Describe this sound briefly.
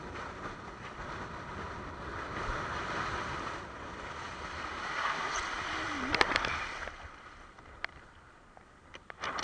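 Water rushing and hissing past a sailing windsurf board, with wind on the microphone, swelling and easing as the board moves.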